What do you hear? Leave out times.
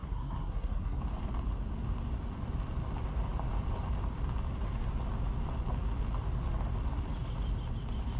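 A car driving: a steady rumble of road, engine and wind noise, with a few faint clicks.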